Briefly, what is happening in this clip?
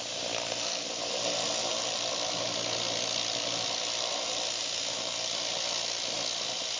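Everlast RedSabre 301 pulsed laser cleaner firing continuously on an engine cylinder head, stripping grime from the metal with a steady, loud hiss.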